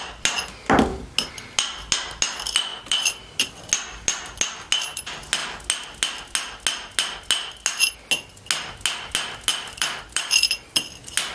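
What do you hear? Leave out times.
Steel hand chisel driven into a stone block with a hammer.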